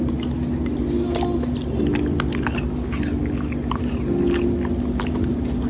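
Golden retriever chewing a cherry tomato: a run of short, wet crunching clicks over a steady low hum.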